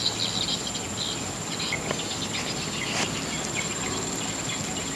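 Insects calling outdoors: one steady, high-pitched drone, with scattered short chirps over it.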